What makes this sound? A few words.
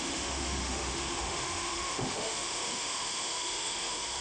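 blower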